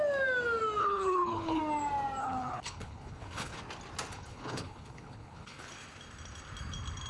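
Fire engine siren sounding one wail: a short rise, then a long falling wind-down that cuts off about two and a half seconds in. After it comes a low engine rumble, a few metallic clanks of equipment, and a steady hiss in the last couple of seconds.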